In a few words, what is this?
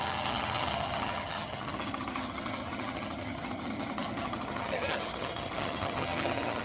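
model boat engine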